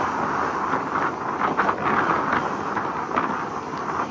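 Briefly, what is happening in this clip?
A loaded iron ore train's steel wagons rolling on the rails, heard from on top of one wagon: a continuous rattling din of wheels and couplings, full of sharp knocks and clanks.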